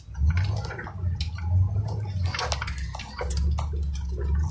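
Ford F-250 pickup's engine rumbling at low speed, rising and easing, heard from inside the cab. Tall weeds and brush swish, scrape and snap against the hood and windshield as the truck pushes through.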